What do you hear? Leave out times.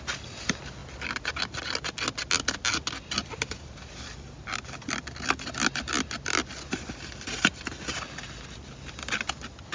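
A scratch-off lottery ticket being scratched.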